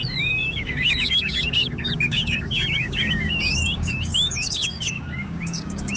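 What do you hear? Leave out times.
Several orange-headed thrushes singing at once: dense, overlapping, fast-changing whistled and trilled phrases in a continuous chorus.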